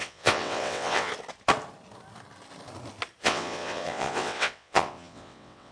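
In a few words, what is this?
skateboard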